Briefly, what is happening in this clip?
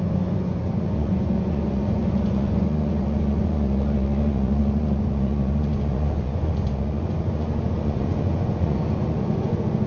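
Cummins ISL straight-six diesel engine of a NABI 416.15 transit bus, heard inside the cabin near the rear, running with a loud, steady drone.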